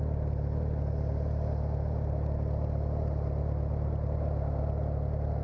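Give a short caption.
Motorcycle engine idling steadily through its exhaust.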